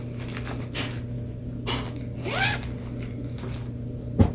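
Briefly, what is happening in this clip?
A clear plastic project bag holding a cross-stitch kit being handled: plastic crinkling and a few short zip-like strokes.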